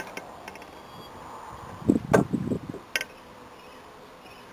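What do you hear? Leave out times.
Honeybees buzzing steadily around an open hive, with several sharp knocks and clicks as wooden frames and hive parts are handled.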